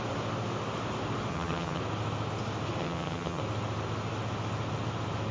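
Farm tractor's diesel engine running steadily at low revs, a constant low hum.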